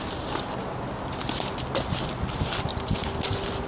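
Footsteps on dry fallen leaves, an irregular run of crackles and rustles starting about a second in.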